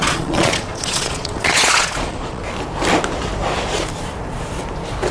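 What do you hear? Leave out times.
Plastic packaging bag crinkling and rustling as it is pulled off a boxed machine, along with handling of foam packing, in irregular bursts.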